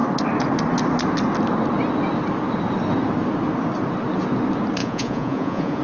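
Quick light taps and small splashes of a toddler's rubber wellington boots stepping in a shallow puddle on pavement, a rapid run of them in the first second and a half and a few more near the end, over steady faint outdoor background noise.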